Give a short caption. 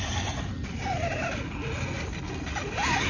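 Axial Wraith Spawn radio-controlled rock crawler driving over rocks: its electric motor and gears whine, wavering in pitch with the throttle, while the tyres and chassis scrape and knock on stone.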